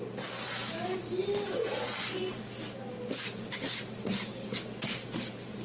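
Soft, breathy hissing bursts close to the microphone with a faint murmuring voice, then a few sharp clicks and knocks, the loudest about four and a half seconds in.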